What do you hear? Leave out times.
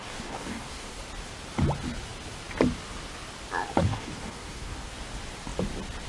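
Water slapping and gurgling against the hull of a small open motorboat.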